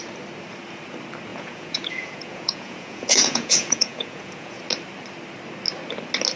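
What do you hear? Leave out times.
Biting and chewing a Magnum Almond ice cream bar.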